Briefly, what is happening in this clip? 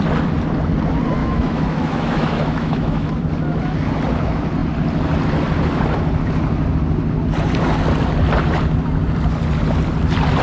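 Small waves lapping at a sandy shoreline, with wind noise on the microphone and a steady low hum underneath.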